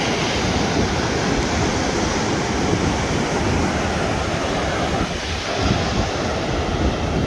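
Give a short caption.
Steady wind noise on the microphone, over surf washing on the beach.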